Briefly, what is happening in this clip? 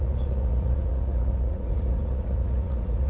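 Fishing boat's engine running steadily: a low, even drone with a steady hum.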